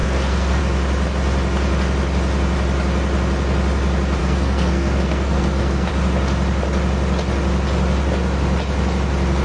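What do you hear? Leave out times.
Large sawmill band saw running steadily, its drive giving a loud, even, low hum.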